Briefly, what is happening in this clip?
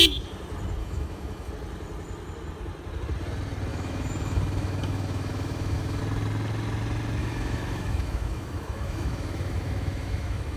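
Motorcycle running at low road speed, a steady low drone.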